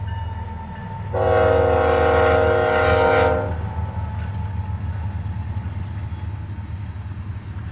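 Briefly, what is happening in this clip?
BNSF diesel freight locomotives rumbling as they approach and pass, sounding a multi-note air horn: two long blasts and a short one, the opening of the grade-crossing horn signal.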